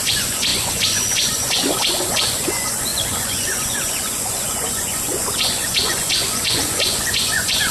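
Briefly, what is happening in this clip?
Jungle river ambience: a steady high insect hiss over flowing water, with scattered falling bird calls.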